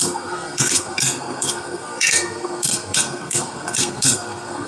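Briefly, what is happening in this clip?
A metal spoon clinking and scraping against a stainless steel plate while mashing and mixing cooked rice.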